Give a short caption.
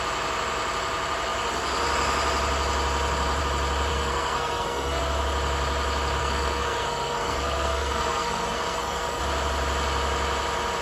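Diesel truck engine (MaxxForce DT turbo diesel) running steadily with the digger derrick's hydraulics engaged.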